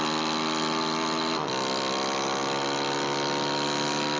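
Small engine on a pink toy car running hard at high, steady revs while driving, with a brief break and a slight drop in pitch about one and a half seconds in.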